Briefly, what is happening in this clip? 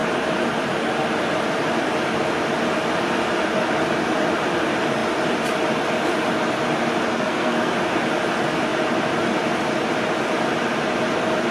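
Electric power car of an ICE 1 high-speed train running with a steady, loud hum.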